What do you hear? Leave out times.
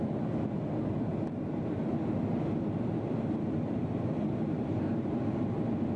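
Steady cabin noise of a Boeing 777-300ER on descent: a low, even roar of airflow and its GE90 turbofan engines, with a faint steady high tone over it.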